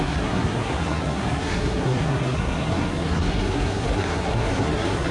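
Steady low rumble of a car driving through floodwater, heard from inside the cabin.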